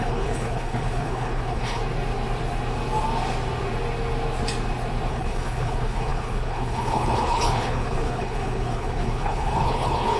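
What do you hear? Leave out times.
Steady low kitchen hum with a few faint clinks of a serving spoon against a ceramic bowl as mac and cheese is dished up from a steel pot.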